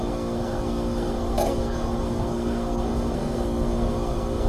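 Steady mechanical hum over a low rumble, with a single sharp click about one and a half seconds in.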